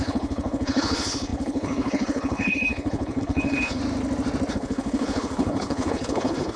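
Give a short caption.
Yamaha TTR230's single-cylinder four-stroke engine running at low revs with an even, rapid pulsing as the bike creeps over rocky ground.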